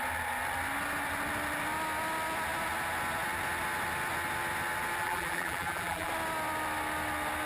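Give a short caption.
Suzuki Hayabusa inline-four motorcycle engine of an autograss special, heard onboard, running hard at high revs on the dirt track.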